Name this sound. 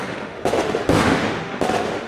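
firework battery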